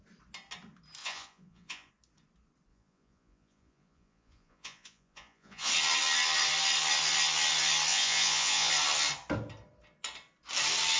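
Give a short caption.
A few scattered ratchet-like clicks.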